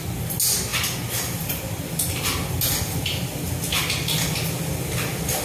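Mustard seeds spluttering in hot coconut oil in a small pan: irregular sharp pops and crackles, a few a second, as dal is dropped in for tempering.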